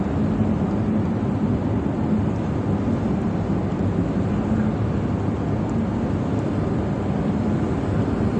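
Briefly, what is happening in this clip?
Gas brazing torch burning with a steady hiss as it heats a copper refrigerant line on an air-conditioner outdoor unit, re-brazing a leaking joint.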